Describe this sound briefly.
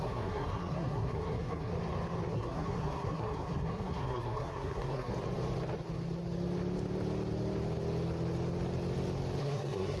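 C6 Corvette Z06's 7.0-litre LS7 V8 at speed on a racetrack, heard from inside the cabin with wind and tyre noise.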